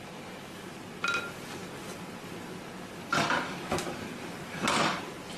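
A handful of knocks from a mixing bowl and spatula against the foil baking pan as the last of the batter is scraped out: one short ringing clink, then three harder knocks, the loudest near the end.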